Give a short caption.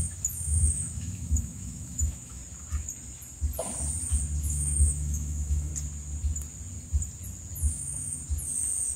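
Riverside forest wildlife.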